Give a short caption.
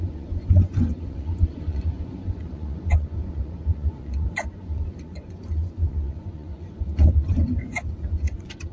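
Car interior on the move.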